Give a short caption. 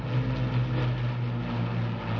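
Two Avro Lancaster bombers flying over in formation, their Rolls-Royce Merlin V12 piston engines droning.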